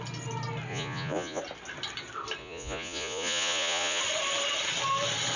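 Sliced garlic frying lightly in oil in an aluminium wok, then a sudden loud, steady sizzle about three seconds in as the corned beef hits the hot oil.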